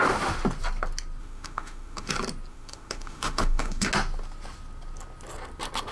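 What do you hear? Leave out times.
Cardboard trading-card box being handled and opened by hand: scattered rustles, scrapes and light clicks of cardboard and paper packaging.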